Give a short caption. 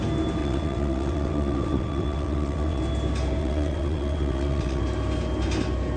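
Inside a Volvo B7TL double-decker bus on the move: a steady engine drone with a driveline whine whose pitch slowly rises and falls as the speed changes. Short rattles of the body and fittings come in bunches now and then.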